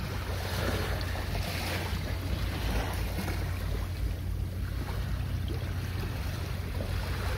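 Wind rumbling on the microphone over the wash of sea waves, the surf swelling and fading a few times.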